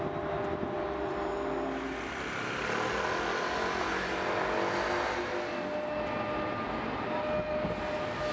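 Steady city street traffic noise: the mixed hiss and engine hum of passing vehicles.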